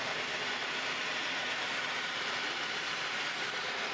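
A steady, loud mechanical rattling noise from a pickup truck's running engine.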